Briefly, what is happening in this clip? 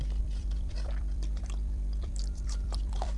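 Close-up chewing and small mouth clicks of someone eating rice with dal and greens by hand, with fingers gathering the last grains on a paper plate. A steady low hum runs underneath.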